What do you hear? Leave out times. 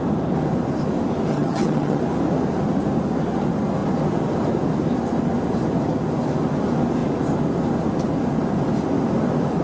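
Steady cabin drone of an Airbus A319 in flight: engine noise and airflow over the fuselage, even and unchanging, with a few faint ticks.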